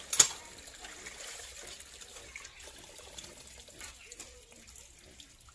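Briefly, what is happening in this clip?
Cast-iron hand pump worked by hand.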